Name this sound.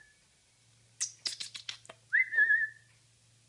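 parrot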